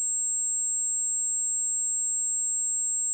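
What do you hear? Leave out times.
A single pure sine-wave test tone at 7595 Hz, a steady high-pitched whistle held at one constant pitch and level throughout.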